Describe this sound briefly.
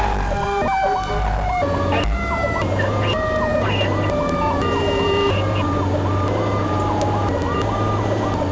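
Fire engine running with its siren.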